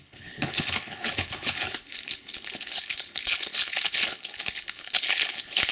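Foil wrapper of a Topps Match Attax trading-card pack crinkling and tearing as it is opened by hand, a continuous dense crackle starting just under half a second in.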